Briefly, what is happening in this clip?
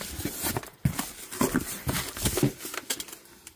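Cardboard shipping box being handled and opened: flaps scraping, rustling and knocking in irregular bursts, and packing tape slit with a box cutter.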